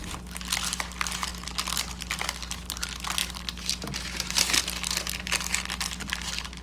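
Butter paper crinkling and rustling in irregular crackles as it is rolled and pressed around a filled chapati.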